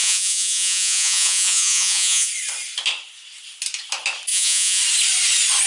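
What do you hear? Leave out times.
Electric drill boring into small wooden blocks on hardwood stair treads in several bursts, its whine sliding up and down in pitch as it speeds up and slows, with knocks and scraping of hand work between bursts.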